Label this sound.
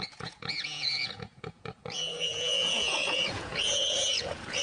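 lion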